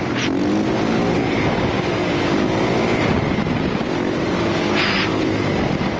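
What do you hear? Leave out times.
Dirt bike engine running under throttle, its pitch rising and falling repeatedly as it revs and changes gear, with wind noise on the microphone.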